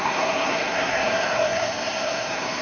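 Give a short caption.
Portable carpet extractor running on suction alone: its motor holds a steady whine while the hand tool is drawn across a carpeted car floor mat, the suction hiss swelling and fading with each pass.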